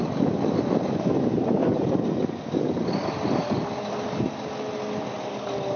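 Diesel engine of a 1999 Mack RD688S tri-axle dump truck running under load as the truck pulls away, its sound easing a little as it moves off.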